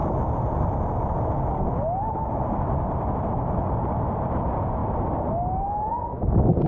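Loud, steady roar of a powerful whitewater rapid. Two short rising whistle-like tones cut through, one about two seconds in and a longer one near six seconds, and a sharp knock comes near the end as the kayak slides off the rock ledge.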